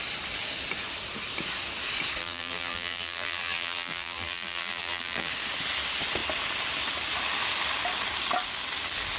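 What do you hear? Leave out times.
Anabas (climbing perch) pieces and spice paste frying in a hot wok: a loud, steady sizzle, with the metal spatula scraping and ticking against the pan as it is stirred.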